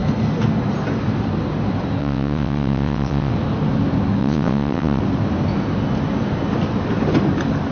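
Steady low hum and rumble of an electric commuter train (a Stadler FLIRT Sm5 unit) standing at an underground station platform, with a few faint clicks.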